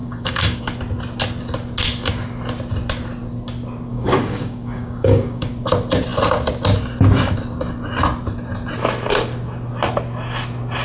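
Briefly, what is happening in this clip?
Black plastic muffler cover being fitted by hand onto a small two-cycle engine and its screws turned with a hex key.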